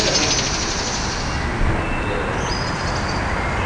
Brussels, Molierelaan, Birds and cats.
Avenue Molière, Des oiseaux et un chat sur la cour intérieure.
Forest, Belgium